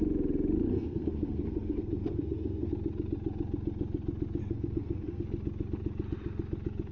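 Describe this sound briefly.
Dirt bike engine running.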